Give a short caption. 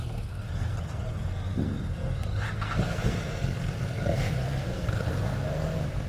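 BMW S1000 XR inline-four engine running as the motorcycle pulls away and rides along, under a steady heavy rumble of wind on the helmet microphone.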